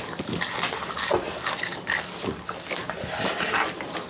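Ice cream being eaten: scattered mouth smacks, slurps and bites, with small clicks and rustles from wooden spoons, paper cups and wrappers.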